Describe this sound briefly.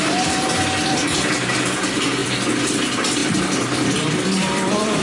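Water poured from a kettle into a plastic mop bucket, a steady gushing splash.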